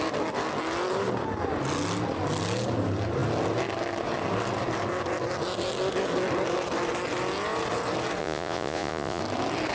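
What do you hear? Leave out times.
Several pickup trucks doing burnouts at once. Their engines rev hard, in pitches that rise and fall over and over, above the constant hiss and squeal of spinning tires.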